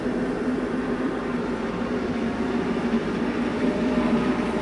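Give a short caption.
TYM T574 compact tractor's diesel engine running steadily as the tractor drives.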